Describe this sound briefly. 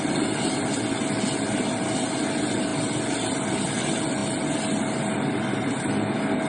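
Drum roasting machine running, its rotating drum pouring roasted seeds out of the front opening in a steady stream.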